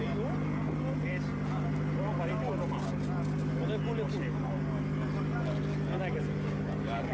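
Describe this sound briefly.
A car engine idling steadily, with indistinct voices of people talking in the background.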